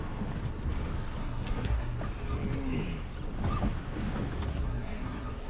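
Wind buffeting the microphone over a steady low rumble of the boat and the sea around it.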